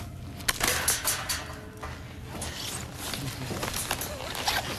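A sharp click about half a second in, then several bursts of hissing and clattering over a steady low hum.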